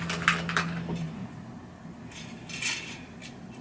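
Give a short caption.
Bicycle wheel spokes clinking against each other and the rim as they are picked up and threaded into the hub and rim during lacing.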